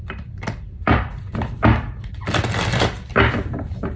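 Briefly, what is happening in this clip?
A deck of oracle cards being shuffled by hand: short rustles and snaps of card against card, coming in uneven bursts.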